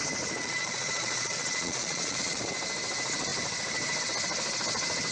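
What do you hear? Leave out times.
Kamov Ka-32 firefighting helicopter flying close by: its coaxial rotors and turbine engines make a loud, steady noise with a steady high whine on top.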